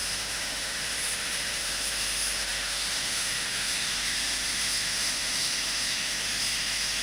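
British Rail Class 56 diesel locomotive hauling a freight train of hopper wagons at a distance: a steady low engine drone under an even hiss.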